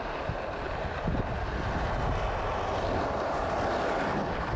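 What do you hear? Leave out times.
Wind rushing over an action camera's microphone, mixed with the scrape of sliding downhill on groomed corduroy snow.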